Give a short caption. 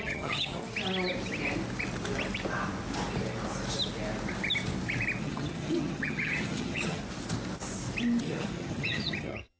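Ducklings peeping.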